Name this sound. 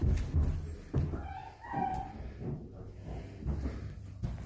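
footsteps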